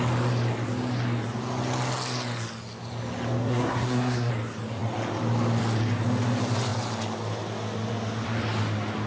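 Pack of racing trucks' diesel engines running hard as they pass through a corner, a steady low engine drone with a rush of noise swelling as each truck goes by.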